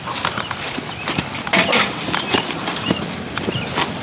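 Scattered knocks and clatter with one louder sharp knock a little under two seconds in, as a metal folding chair is handled and wrestlers move about.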